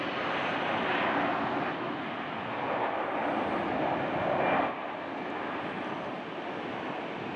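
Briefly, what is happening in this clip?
Jet airliner engines across edited shots: taxiing jets.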